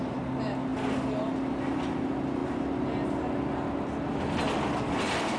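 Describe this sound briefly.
Inside a moving city bus: the engine and drivetrain run with a steady hum and a constant tone, over road noise.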